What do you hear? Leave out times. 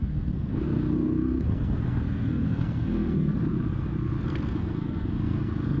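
Crossfire RM 250 dirt bike's single-cylinder engine running under way, heard from the rider's seat, its pitch stepping up and down with throttle and gear changes.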